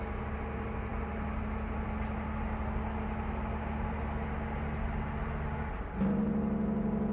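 Semi truck's diesel engine running with a steady drone that jumps louder about five and a half seconds in.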